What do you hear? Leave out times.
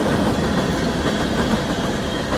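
Freight train of tank cars rolling past.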